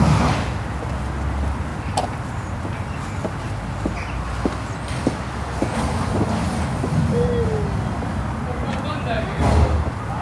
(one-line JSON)
{"title": "Behind the Waitrose carpark, just off London Road, Headington, Oxford, UK - Near London Road, listeing", "date": "2014-03-21 17:05:00", "description": "I am exploring the sounds of my commute. After I park at Barton, I walk down the very busy and noisy London road. This moment when I turn off that main road and start heading for the quiet backstreets is the first part of the journey where you can find details; you can hear individual footsteps, the sounds of birds, the sounds of someone working at the back of the supermarket. Yes, you can also hear the deep bass rumble of London Road, but it's interesting to find so much detail and variety even so close to that very noisy road. The wind was extremely strong on this day, sorry for the bass of the recordings, those Naiant X-X omnis don't do so well on a really breezy day...", "latitude": "51.76", "longitude": "-1.21", "altitude": "107", "timezone": "Europe/London"}